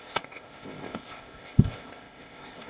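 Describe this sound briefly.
Small spade scraping and chopping into soil.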